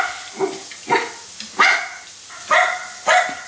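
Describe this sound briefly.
Recorded dog barking played through a small Bluetooth speaker.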